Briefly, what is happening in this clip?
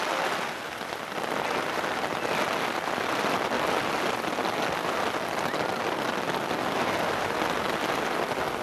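Heavy rain falling in a downpour: a steady, even hiss.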